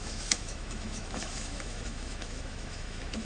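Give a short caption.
Rustling and scattered sharp clicks of papers being handled at a table near the microphone, over a steady low hum.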